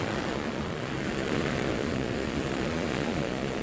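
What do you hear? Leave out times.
Ocean waves breaking and washing over a rocky shore, the surf swelling and easing in slow surges.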